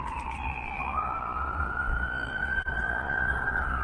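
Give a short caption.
Emergency vehicle siren wailing: each cycle rises quickly, holds high.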